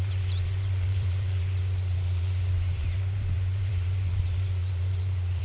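New Holland T6.130 tractor engine running at a steady low drone under load while pulling a Baldan 24-disc offset harrow. Small birds chirp over it, a few short rising chirps near the start and again near the end.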